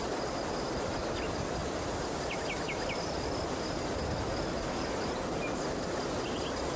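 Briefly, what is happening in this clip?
Wind blowing over an open barley field, a steady rushing, with short bird chirps scattered through it and a thin, steady high-pitched tone.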